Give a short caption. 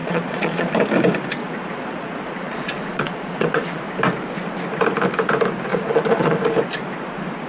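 Light scattered clicks and taps from a disassembled floppy drive's metal chassis being handled and picked at with a small tool.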